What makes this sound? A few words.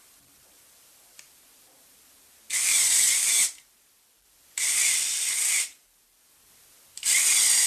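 toy motor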